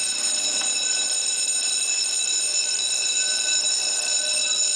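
Building fire alarm sounding a steady, unbroken high-pitched tone.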